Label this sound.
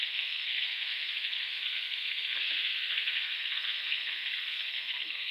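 frying chicken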